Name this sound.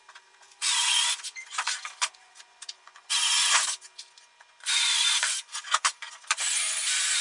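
cordless drill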